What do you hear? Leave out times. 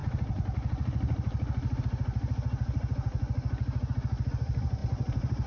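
Motorcycle engine running steadily under way, a continuous low, fast-pulsing note heard from the rider's seat.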